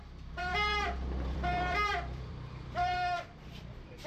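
Plastic toy trumpet blown by a small child: a string of short, loud honks, about one a second, each one a two-note toot.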